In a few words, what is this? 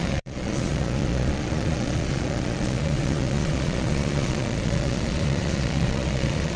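sewing machine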